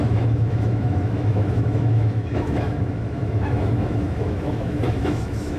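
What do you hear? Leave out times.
Mizuma Railway 1000 series electric train running on the line: a steady rumble of wheels on track with repeated rail-joint clicks.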